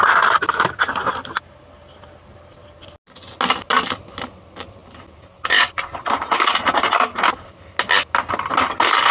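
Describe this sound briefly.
Toy vending machines being played with: plastic toy coins clicking into the slots and small plastic toy drink cans and bottles clattering out into the trays. Bursts of clicks and rattles.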